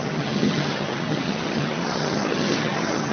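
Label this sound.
surf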